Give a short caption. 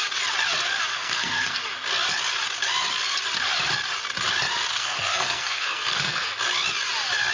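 Power drill spinning a pork-shredding attachment of smooth stainless steel pins through cooked pork in a stainless steel stockpot. The motor's pitch rises and falls as the trigger is worked in a few hits.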